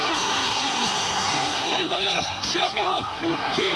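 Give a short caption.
Brazilian radio football commentator's goal call.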